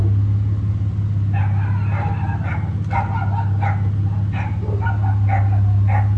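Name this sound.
dog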